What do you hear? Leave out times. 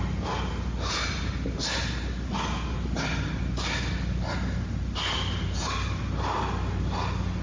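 A man breathing hard under exertion.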